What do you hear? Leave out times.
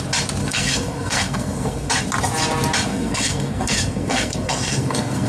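Small screwdriver working screws out of a Lenovo G450 laptop's chassis: irregular clicks and taps of metal on the screws and the plastic case.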